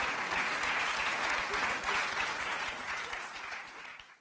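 Audience applauding. The clapping fades out near the end and gives way to silence.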